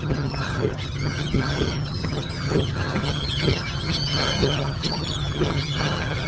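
A flock of seabirds calling: many short, high calls overlapping one another, over a low steady rumble.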